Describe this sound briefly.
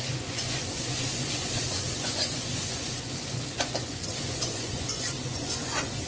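Sliced snake gourd frying in oil in a metal kadai, a steady sizzle, as a metal spatula stirs it with irregular scraping clicks against the pan.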